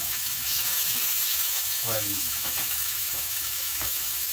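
Thin smashed hamburger patty sizzling as it fries on an oiled griddle pan over stove burners: a steady high hiss, with a few faint clicks.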